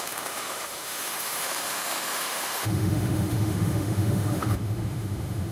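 Vegetable pancakes frying in shallow oil: a steady sizzle. About three seconds in the sound changes abruptly, the sizzle gets quieter and a low steady rumble joins it.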